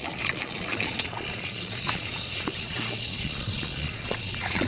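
Quantum Snapshot spinning reel being cranked while a hooked small largemouth bass splashes at the surface as it is brought in, with irregular splashes and clicks and a sharper one at the very end.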